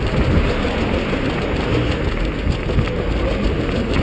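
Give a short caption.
Wind rumble and jostling on a camera carried by a running person, with footsteps on pavement and street traffic behind.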